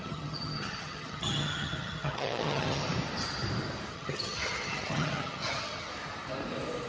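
Sports shoes squeaking and feet thumping on an indoor court floor in a large hall, with one sharp smack about two and a half seconds in.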